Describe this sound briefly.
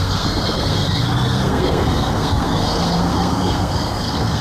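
Birds chirping in a fast, steady run of short repeated high calls, over a low background rumble.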